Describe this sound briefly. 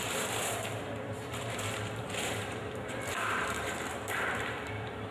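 Soft rustling and handling noise from hands threading small beads onto monofilament, in several short bursts.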